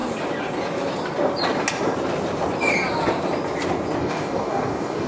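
Escalator running while being ridden: a steady mechanical rumble with a few sharp clicks, one about one and a half seconds in.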